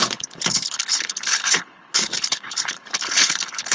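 Metal ball chains and dog tags jingling and clinking as they are handled and sorted by hand, in an irregular run of short rattles with a couple of brief pauses.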